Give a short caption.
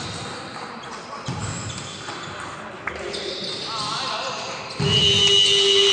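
Basketball bouncing on a hardwood gym floor during free throws and play, with players' and spectators' voices echoing in the large hall.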